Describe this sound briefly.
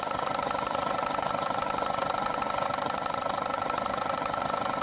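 Engine running with a rapid, steady deep knock from the bottom front of the engine, over a steady whine. The knock comes from a failed crankshaft pulley/harmonic balancer, whose loose centre rattles inside it, and it is easily mistaken for rod knock.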